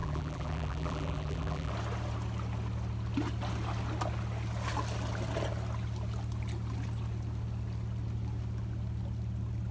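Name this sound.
water on rocks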